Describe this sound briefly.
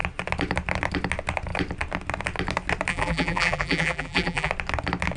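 Typing on a GMK67 mechanical keyboard with lubed JWK black linear switches, a polycarbonate plate, SA-profile keycaps, lubed Holee-modded stabilizers and a five-layer tape mod.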